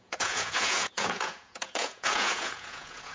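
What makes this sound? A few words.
sword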